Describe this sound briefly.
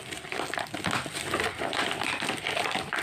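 A plastic courier mailer and the bubble wrap inside it crinkling and rustling as hands tear the mailer open and pull the wrapped package out, with irregular crackles throughout.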